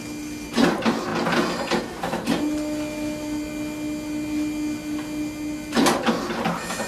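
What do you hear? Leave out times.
Identicard Smart ID card printer, a dye-sublimation card printer, running a print job. After a short pause it makes five passes, each a steady motor whine.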